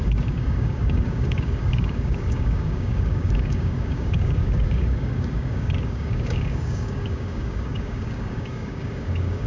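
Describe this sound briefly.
Car interior rumble while driving slowly: a steady low mix of engine and tyre noise heard inside the cabin.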